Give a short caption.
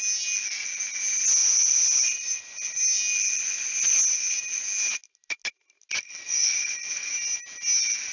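Metal lathe turning down the base of a Stihl 066 Magnum chainsaw cylinder to set its squish gap, the cutting tool and spinning jug giving a loud steady high-pitched squeal.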